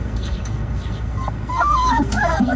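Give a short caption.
Bullmastiff puppies whimpering.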